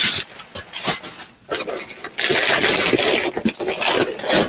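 Packaging crinkling and rustling as items are handled and unwrapped, with scattered small clicks. It grows busier about halfway through.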